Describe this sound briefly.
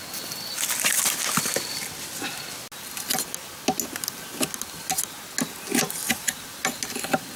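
Metal hand tools clinking and knocking on a car-wash pressure-washer pump as its head is unbolted with a spanner.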